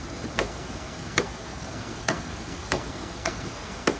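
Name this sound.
bamboo chopping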